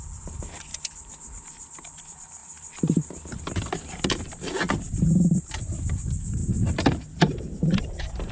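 Black drum held out of the water drumming: low, throbbing croaks in short bursts, starting about three seconds in and coming again every second or two, with a few light clicks and knocks from the fish being handled.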